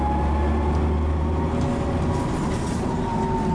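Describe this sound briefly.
Transbus Trident bus with its Cummins ISCe diesel and Voith D851.3E automatic gearbox running under way, heard inside the bus.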